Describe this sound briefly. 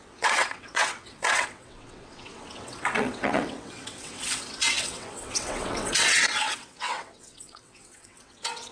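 Diced onions knocked and scraped off a plate into a cast-iron Dutch oven of frying bacon.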